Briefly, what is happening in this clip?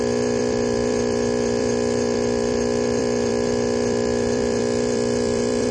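A steady electrical hum made of several fixed tones.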